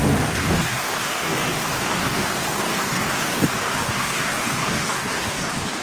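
Steady hiss of outdoor background noise, with a low rumble that fades out about half a second in and a single soft thump a little past the middle.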